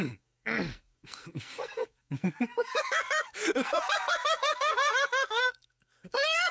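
Hearty voiced laughter: a few short chuckles first, then a long run of quick, evenly repeated 'ha's, a brief break, and a second burst of laughing near the end.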